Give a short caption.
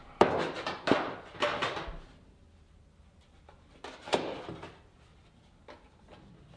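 A thin metal sheet being flexed and bent into a cone by hand: irregular rustling, scraping and flexing of the sheet, with sharp metallic clicks and clanks.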